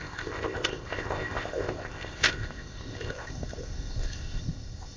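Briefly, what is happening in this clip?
Water sloshing and splashing.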